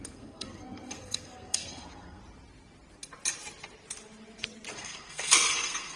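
Scattered small clicks and clinks of plastic cable connectors and wiring handled against the OUXI V8 e-bike's frame and battery housing, with a louder rustle about five and a half seconds in.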